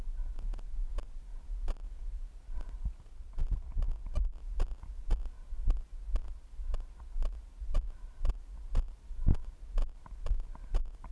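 Footsteps on a dirt trail, about two a second, thudding through a body-worn camera over a steady low rumble.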